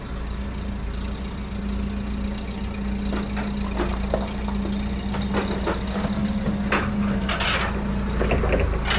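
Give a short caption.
A vehicle engine idling steadily.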